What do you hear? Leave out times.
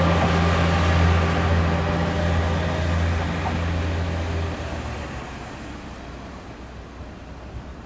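KiHa 40-series diesel railcar pulling away, its diesel engine running with a steady low drone.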